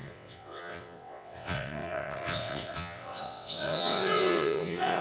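A volleyball strikes the hardwood gym floor a few times in sharp impacts, among players' shouts and calls echoing in the gym; the voices grow louder in the second half.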